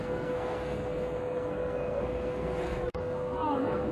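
Factory machinery running with a steady hum and one constant whine, broken by a momentary dropout about three seconds in.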